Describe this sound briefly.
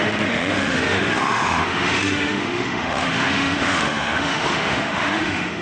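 Several motocross bikes' engines revving hard at once, a loud, continuous mix of overlapping engine notes rising and falling as the riders accelerate and shift.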